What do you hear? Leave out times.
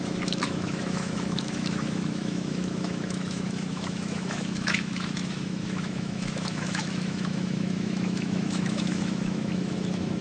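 Steady drone of a boat's engine underway, with water splashing and slapping against the hull now and then.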